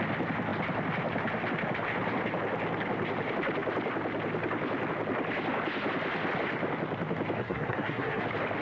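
UH-1 Huey helicopter running close by, its turbine and rotor a steady, loud wash of noise with a fast, even flutter from the blades.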